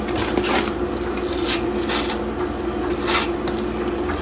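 Soft scraping and rubbing at an opened glass jar of apple jelly, several short strokes, over a faint steady low hum.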